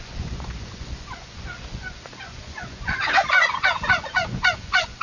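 Domestic turkey calling: a loud run of short, falling calls, about four a second, that starts a little past halfway through and keeps going.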